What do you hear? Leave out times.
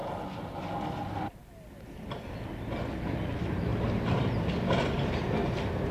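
Street tram running on rails: a steady rumble with the clicks of wheels over the track.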